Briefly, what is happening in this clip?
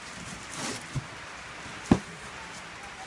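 A few dull thumps of footsteps on a concrete floor and a cardboard box being handled.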